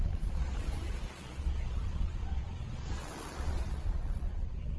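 Sea water washing against the shore, with wind rumbling on the microphone. The wash swells louder for a moment about three seconds in.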